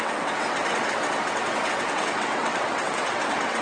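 Steady, even background hiss with no other distinct sound: the room's noise floor.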